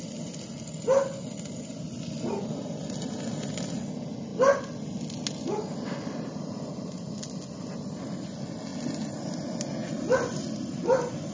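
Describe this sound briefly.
Butane blow torch flame burning steadily against raw chicken skin, a continuous low rushing hiss.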